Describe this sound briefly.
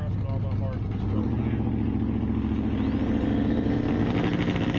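Drag-racing engines on the starting line.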